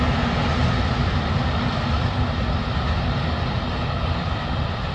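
Freight train of covered hopper wagons rolling away on the line, a steady rumble that slowly fades.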